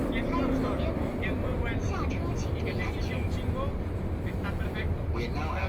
Henan Road, Shanghai - Line 10 (Shanghai Metro)
from Laoximen Station to Yuyuan Garden Station, Binaural recording, Zoom H6+ Soundman OKM II